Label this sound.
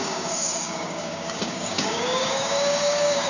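compressed air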